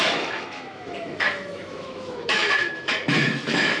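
Metal clanks and rattles from a load-securing bar being worked in the side rails of a curtainsider trailer. A thin squeak falls in pitch over the first couple of seconds, and there is a loud knock about three seconds in.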